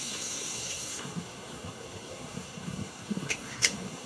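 Eggs being cracked into a metal kadai of frying capsicum masala: a faint, low sizzle, with two or three sharp taps near the end as an eggshell is knocked open.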